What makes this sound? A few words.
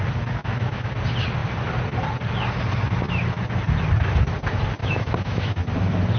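bird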